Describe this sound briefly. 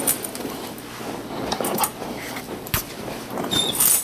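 Airedale terrier scratching and digging at the carpet with its paws.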